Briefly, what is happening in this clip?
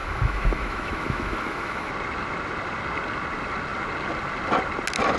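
Creek water rushing over rocks in a small cascade, a steady spray.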